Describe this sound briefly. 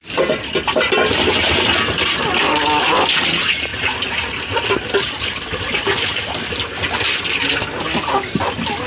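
Water from an outdoor tap splashing into a concrete trough while metal bowls are rinsed and scrubbed by hand, the bowls clinking and scraping against each other.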